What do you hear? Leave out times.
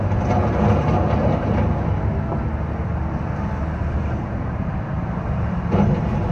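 Cat wheeled excavator's diesel engine running steadily as it works, with a scatter of sharp knocks and clatter from the bucket breaking up and dropping slabs of old road asphalt.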